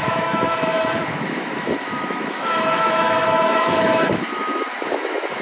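Train horn sounding a chord of several notes in separate blasts: one about a third of half a second in, a longer one of about a second and a half near the middle, and a short one at the end. A low, uneven rumble runs underneath.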